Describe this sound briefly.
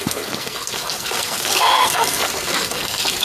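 Water running and trickling, with scattered small clicks and knocks.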